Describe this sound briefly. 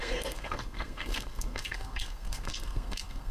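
Close-miked eating of boiled crayfish: shells cracking and crunching between the teeth and fingers, many sharp irregular clicks, with wet chewing in between.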